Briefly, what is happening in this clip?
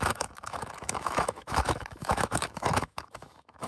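A few isolated sharp clicks.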